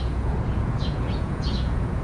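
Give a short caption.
Eurasian tree sparrows chirping.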